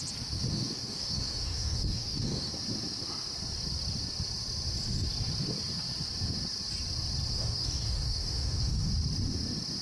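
Steady high-pitched insect chorus from the marsh, with irregular low rumbling noise underneath.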